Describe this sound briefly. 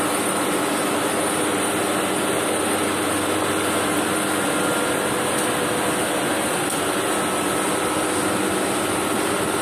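A steady mechanical drone with a constant hum, unchanging in level.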